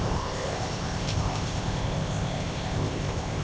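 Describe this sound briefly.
Busy city street ambience: many people talking over one another, with cars passing close by and a steady low hum underneath.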